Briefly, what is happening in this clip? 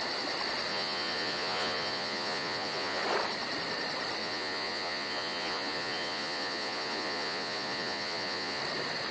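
Steady insect chorus: a continuous high shrill with a faster, very high pulsing trill above it. Three brief faint clicks break through it.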